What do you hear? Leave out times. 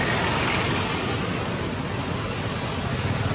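Steady, loud outdoor background noise: a low rumble with an even hiss and no distinct events.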